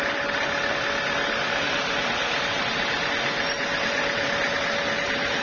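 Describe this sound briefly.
Band sawmill running steadily, its blade cutting lengthwise through a thick timber of Javanese red wood.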